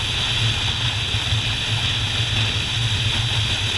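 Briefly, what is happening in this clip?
Motorcycle engine running at a steady cruise, a constant low drone under a steady rush of wind and road noise.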